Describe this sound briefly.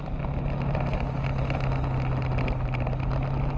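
Motorbike engine running at a steady cruising speed, its hum rising and falling a little, with road and wind noise on the microphone.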